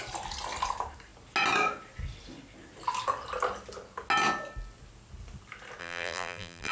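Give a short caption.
A stainless steel ladle clinks against glass as grape juice is ladled from a glass bowl and poured over ice into wine glasses. There are three sharp, ringing metal-on-glass clinks, with the splashy pouring of juice between them.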